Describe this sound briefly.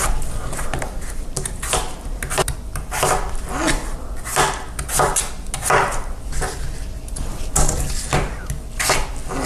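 Large kitchen knife chopping peeled raw potatoes on a cutting board.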